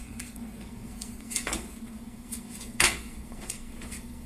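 Footfalls of a person hopping in sandals on a wooden floor: sharper landings at the start, about one and a half seconds in, and about three seconds in, with lighter steps between, over a steady low hum.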